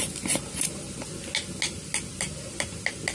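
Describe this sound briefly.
Light, irregular clicks and taps of a spoon against spice containers as spices are measured out.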